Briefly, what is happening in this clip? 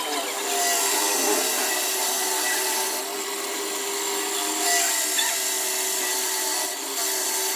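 Metal machining: a lathe cutting a steel bar briefly.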